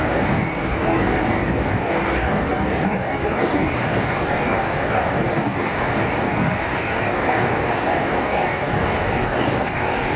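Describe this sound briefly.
Kintetsu 2800 series electric train running, heard inside motor car Mo 2852: a steady rumble of wheels on rail under a faint traction-motor and gear whine that slowly drifts in pitch with speed.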